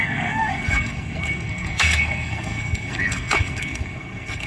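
A metal digging bar striking and prying into wet tidal mud: a few sharp knocks, the loudest about two seconds in and another about a second and a half later, with wet mud sounds between. A faint animal call is heard near the start.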